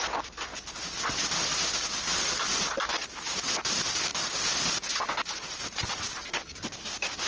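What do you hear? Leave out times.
Paint roller loaded with primer rolling over a wall.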